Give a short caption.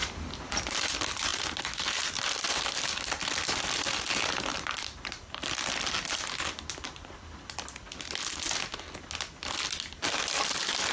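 Clear plastic bags around model-kit parts runners crinkling as they are handled and pulled out of the box. The crinkling comes in repeated bursts with short pauses.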